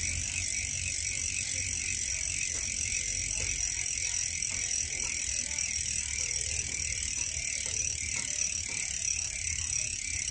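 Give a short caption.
Mavic Crossride rear hub freewheeling as the bicycle's rear wheel spins on its own: the freehub pawls click in a steady, rapid buzz.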